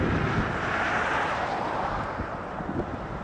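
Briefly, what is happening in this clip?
Cars and SUVs passing one after another on a wet road, their tyre hiss swelling and fading with each, over wind gusting on the microphone.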